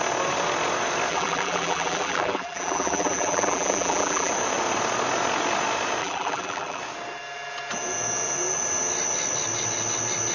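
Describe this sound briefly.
Metal lathe running while a single-point tool cuts a 1 inch BSW thread in a steel stud, with a high whine over the machine noise and short breaks between stretches.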